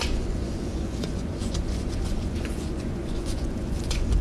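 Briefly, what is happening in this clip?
Gloved hands stacking and pressing crumbly scone dough on a countertop.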